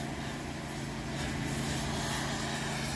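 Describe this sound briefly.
Freightliner M2 box truck's engine idling steadily.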